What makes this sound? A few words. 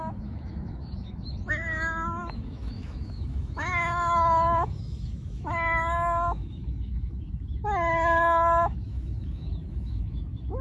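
cat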